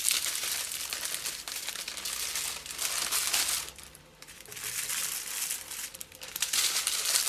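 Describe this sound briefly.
Small plastic bags of diamond painting drills crinkling and rustling as they are handled and packed into a larger Ziploc bag, in irregular bursts with short pauses.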